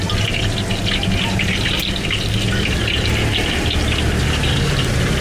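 Battered oyster fritters deep-frying in a wok of hot oil: a steady sizzle with many small crackles and spits, over a steady low hum.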